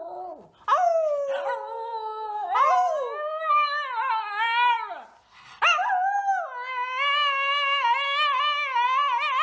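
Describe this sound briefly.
Shiba Inu howling: long, wavering, sung howls that rise and fall in pitch.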